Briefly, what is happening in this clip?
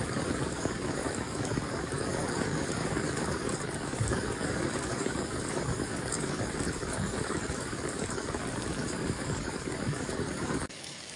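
Heavy rain falling steadily, pattering and splashing on a tiled terrace and the street below, with a few low thumps.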